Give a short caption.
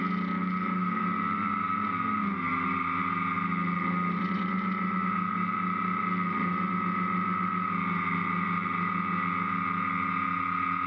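Motors and propellers of a radio-controlled tricopter, heard from its onboard camera: a loud, steady whine whose pitch wavers slightly as the throttle shifts.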